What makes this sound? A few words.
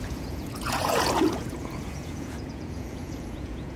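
kayak paddle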